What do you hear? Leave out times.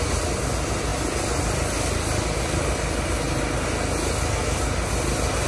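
Eurocopter EC135 twin-turbine helicopter running on the ground with its rotor turning.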